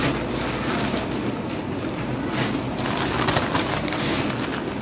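Plastic courier mailer crinkling and rustling as it is handled and slit open with a knife, a dense run of small crackles.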